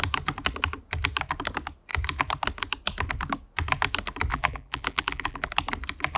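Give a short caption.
Typing on a custom mechanical keyboard fitted with handmade ceramic keycaps alongside PBT keycaps.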